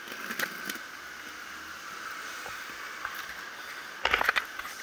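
Street noise heard while moving along a sidewalk: a steady hiss with a few sharp clicks, and a burst of loud rattling clatter about four seconds in.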